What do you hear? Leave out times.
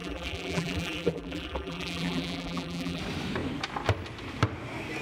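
Wooden stage boxes being pushed across a stage floor: continuous scraping with scattered knocks and thumps.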